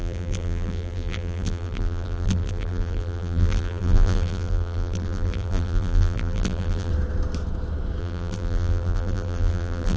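Iveco Urbanway 12 city bus idling at a standstill: a steady low rumble with a faint steady whine above it and scattered light clicks.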